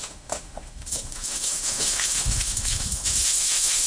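Water poured from a bucket onto a fiberglass boat hull in its mold: a splashing, gushing hiss that builds from about a second in and stops near the end.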